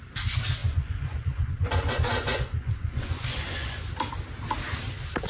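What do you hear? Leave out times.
Clicks, clinks and scrapes of a small steel wood stove's door and drawer being worked by hand, over a low rumble.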